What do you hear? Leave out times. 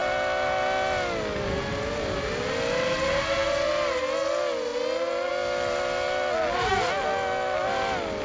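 QAV250 racing quadcopter's four brushless motors and propellers whining on a 4S battery, heard from on board. The pitch swoops up and down with the throttle, dropping sharply several times as the quad turns and climbs.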